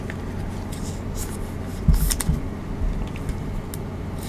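Light scratchy rustles and clicks of thin plastic as a trading card is handled and slid into a clear sleeve and a rigid plastic top loader by gloved hands. A low knock and the busiest rustling come about two seconds in.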